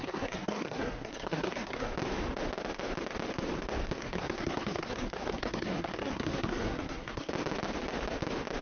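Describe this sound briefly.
Firecrackers going off in a dense, unbroken rapid crackle that does not let up, at a steady loud level.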